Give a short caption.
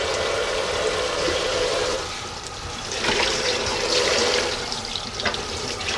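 Kitchen faucet spray splashing onto a cured salmon fillet and into a stainless steel sink and metal bowl as the cure is rinsed off under cold water; the splashing rises and falls as the fillet is moved in and out of the stream.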